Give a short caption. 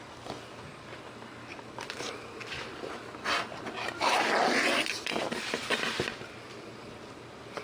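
Handling noise: a few light clicks and taps.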